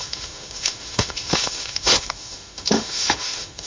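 Handling noise: a few sharp knocks and soft rustles as the phone is rubbed and bumped against fabric, with the loudest knocks a little over a second and about two seconds in.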